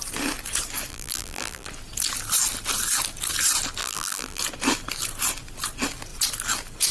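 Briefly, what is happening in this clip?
Crisps being crunched and chewed close to the microphone, with the crisp packet's plastic crackling.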